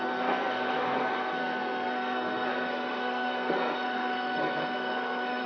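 XK A1200 RC glider's electric motor and propeller running at steady throttle in flight: one steady whine over a hiss of rushing air, as heard from the camera mounted on the plane.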